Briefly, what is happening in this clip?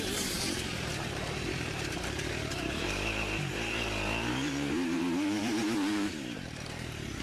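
KTM motocross bike's engine on a track lap, revving up and falling away over and over as the throttle is opened and closed, with brief drops where the throttle is shut.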